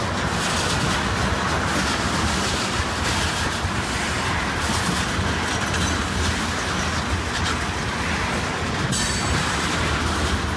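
Oil-train tank cars rolling past at steady speed: a continuous rumble of steel wheels on rail, broken by irregular clickety-clack as wheels cross rail joints, with one sharper click a little after eight and a half seconds in.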